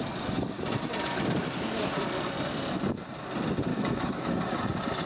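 Heavy-haul truck engine running steadily as the multi-axle trailer carries its load, with a brief dip in level about three seconds in.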